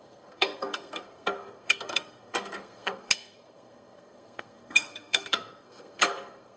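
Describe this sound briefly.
Steel wrenches clinking on the leveling-foot bolts and nuts of a milling machine base as they are fitted, turned and set down: sharp metallic clinks in irregular clusters, a few ringing briefly.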